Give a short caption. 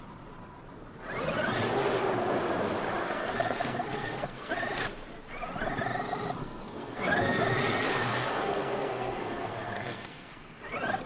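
Electric radio-controlled trucks' motors whining, the pitch rising and falling as they accelerate and slow through mud and water.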